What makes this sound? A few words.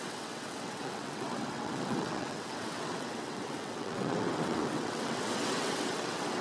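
ocean surf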